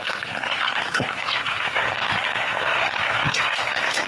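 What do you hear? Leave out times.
Water poured from a plastic water bottle into a stainless steel camp cup, faint, over a scatter of small ticks and clicks.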